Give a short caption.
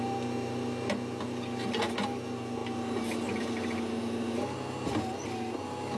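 Backhoe loader's diesel engine running, heard from the operator's cab.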